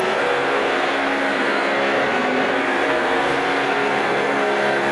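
Loud, steady machine-like noise with a faint hum under it.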